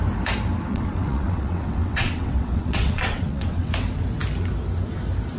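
About eight short, sharp clicks at irregular intervals over a steady low hum.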